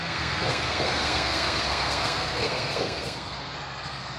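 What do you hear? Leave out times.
Road traffic crossing a concrete highway bridge.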